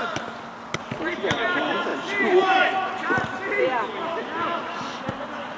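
Background voices of a group chattering and laughing, with a few sharp thuds in the first second and a half from a football being bounced.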